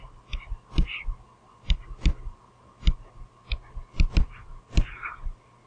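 A stylus tapping and scratching on a writing tablet while handwriting: about a dozen sharp clicks at an irregular pace, with brief faint scratches between them.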